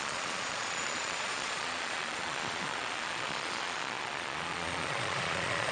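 Road traffic noise: a steady rush of cars passing on a wet street. In the last second and a half a vehicle engine's low hum comes in and grows louder.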